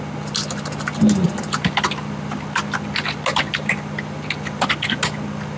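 Computer keyboard being typed on, with irregular quick key clicks in short runs as a terminal command is entered.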